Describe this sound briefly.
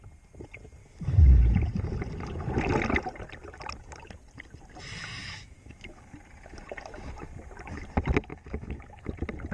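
Diver's regulator breathing underwater.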